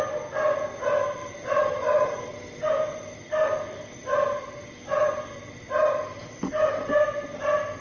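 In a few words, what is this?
animal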